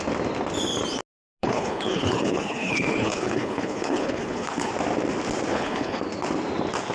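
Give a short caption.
Many New Year fireworks and firecrackers going off at once across a city: a continuous stream of bangs, cracks and pops, with a few whistles that fall in pitch.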